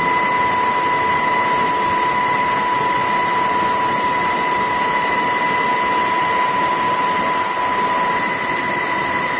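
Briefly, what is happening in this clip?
Steady cabin noise inside a low-flying aircraft: an even rushing hiss under a constant high-pitched whine that holds one pitch throughout.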